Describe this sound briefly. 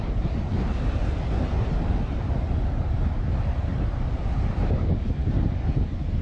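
Strong wind buffeting the microphone in a steady low rumble, with ocean surf breaking and washing up the beach underneath.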